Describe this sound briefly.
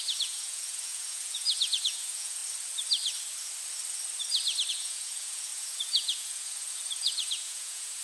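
Insects chirping.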